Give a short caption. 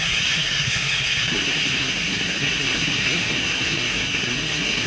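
Helicopter in flight, its engine and rotor making a loud, steady drone.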